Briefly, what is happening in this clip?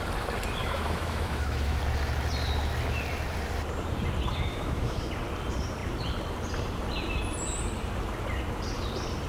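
Flowing stream water with small birds chirping throughout.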